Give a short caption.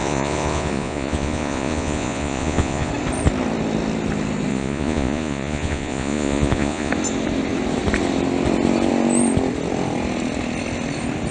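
Road traffic heard from a bicycle in the thick of it: small motorcycle and motorized tricycle engines running and revving close by, their pitch repeatedly rising and falling as they speed up, slow down and pass.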